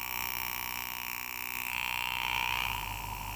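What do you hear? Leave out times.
Engraving graver cutting bright-cut shading into the petals of a silver-overlaid copper rivet, heard as several stretches of cutting noise over a steady high tone and low hum.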